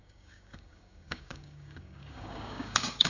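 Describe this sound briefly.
Plastic toy monster trucks clicking and scuffing as they are handled and set down.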